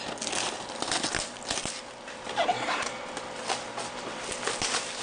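Cellophane wrap being cut with a knife and peeled off a cardboard product box, crinkling and tearing, with several sharp clicks.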